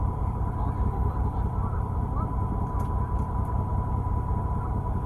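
Fishing boat's engine idling at a steady low drone, with a thin steady whine above it.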